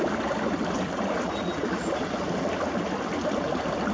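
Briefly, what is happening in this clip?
Creek water running steadily.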